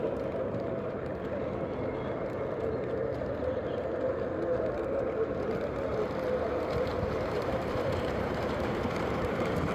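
O-gauge model train running steadily along the track: a Southern Pacific-liveried locomotive pulling streamlined passenger cars, giving a continuous, even running sound from its motor and wheels.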